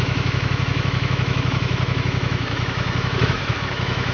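Motorcycle engine idling steadily with an even, rapid low pulse. A single light knock comes about three and a half seconds in.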